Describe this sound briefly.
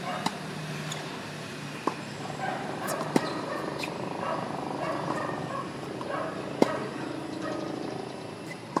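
Tennis balls struck by rackets.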